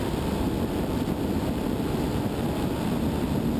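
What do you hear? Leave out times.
The engine and propeller of a 60%-scale RC Piper Cub running steadily in flight, heard from a camera on board, with a dense rush of airflow over the engine note.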